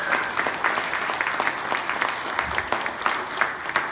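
Audience applauding: many hands clapping together in a large room.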